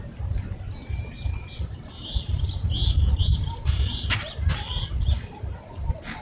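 Insects trilling in high, pulsing bursts, with a run of short bird-like chirps in the middle and a few sharp clicks about four seconds in, over a faint low rumble.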